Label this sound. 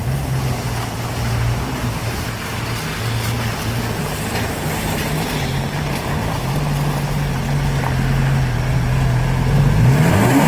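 car engine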